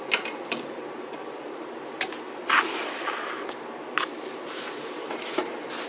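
Small metal clicks and knocks, with a short scraping rustle near the middle, as a speedometer's odometer assembly is set between the jaws of a bench vise and clamped.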